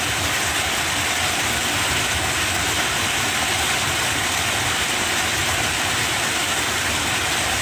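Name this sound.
rain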